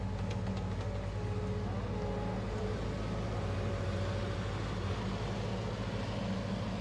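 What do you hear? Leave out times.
Engine of earthmoving machinery running steadily, with a few sharp knocks now and then.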